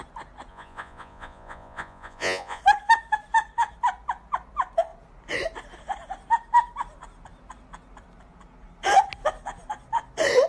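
A person laughing hard in high-pitched fits of rapid 'ha-ha' bursts, about four or five a second. There are three fits, each starting with a sharp, loud burst.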